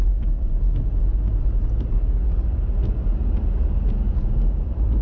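Steady low rumble of a car driving on a wet road, heard from inside the cabin, with faint scattered ticks over it.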